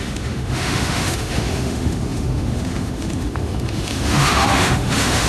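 Steady hiss of rain and wind on the microphone, with a brief louder rustle about four seconds in.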